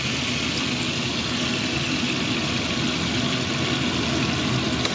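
Hot oil frying steadily in a cast-iron Dutch oven: a continuous sizzle with a low rumble underneath, and a light click near the end.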